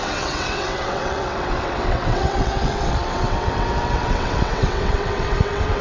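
Sur Ron electric dirt bike at road speed: heavy wind buffeting on the handlebar-mounted microphone, with the electric motor's faint whine rising slowly in pitch as the bike speeds up from about two seconds in.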